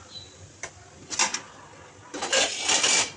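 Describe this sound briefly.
Spatula scraping and clinking against a steel kadhai while stirring a thick curry gravy. It comes in a few short strokes.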